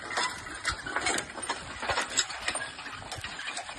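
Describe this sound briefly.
Team of two mules pulling a steel harrow over tilled ground: irregular rattling and clinking of the implement's metal and the harness, growing louder as the team comes closer.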